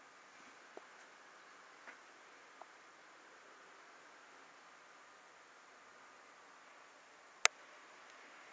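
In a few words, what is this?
room tone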